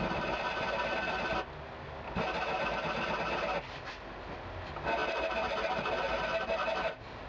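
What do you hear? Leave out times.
Hand file scraping along a steel knife blade held in a vise.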